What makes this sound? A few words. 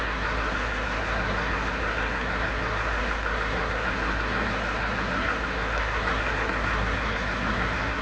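diesel generator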